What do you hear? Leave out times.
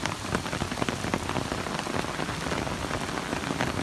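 Heavy typhoon rain pouring onto a paved street: a steady hiss thick with the patter of drops.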